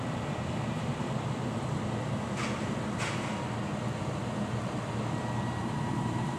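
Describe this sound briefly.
Fire apparatus diesel engines running steadily, with a steady faint whine above the engine drone.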